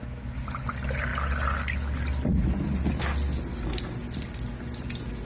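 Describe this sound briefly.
Water running and trickling off the rear window of an SN95 Ford Mustang.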